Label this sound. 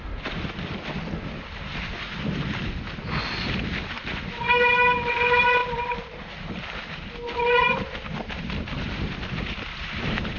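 bike brakes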